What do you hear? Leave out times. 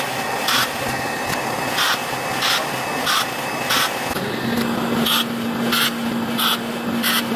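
Busbar laser welding station running: steady machine noise with a thin high whine.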